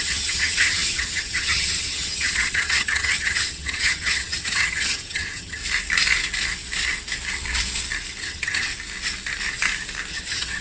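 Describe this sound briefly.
Aerosol spray-paint can hissing as black paint is sprayed in long passes, with a crackly edge to the spray.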